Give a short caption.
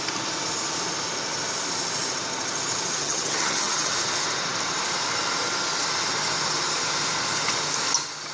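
Vertical milling machine running.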